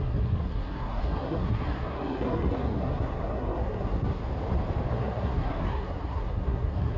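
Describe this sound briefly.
Sea surf breaking and washing against the rocks at the foot of a jetty, rising and falling in irregular surges. Strong wind buffets the microphone.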